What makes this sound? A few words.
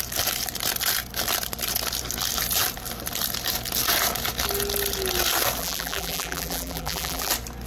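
card pack wrapper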